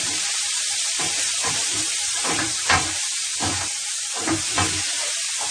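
King prawns sizzling in a frying pan with a steady hiss, while a wooden spoon stirs them, scraping and knocking against the pan every half second or so.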